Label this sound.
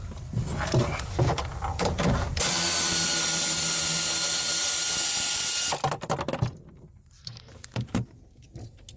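power drill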